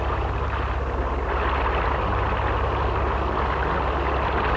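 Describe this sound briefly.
Fountain jets, sprays and cascades splashing and rushing in a steady hiss of falling water, over a low steady hum.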